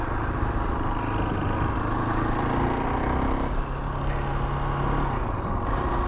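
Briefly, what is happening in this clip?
KTM 525 XC quad's single-cylinder four-stroke engine running under way, its note rising and falling with throttle.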